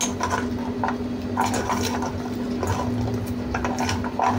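Hands squeezing and separating thin-sliced raw onion in a stainless steel bowl: faint, irregular crisp rustles and light clicks of onion and fingers against the steel.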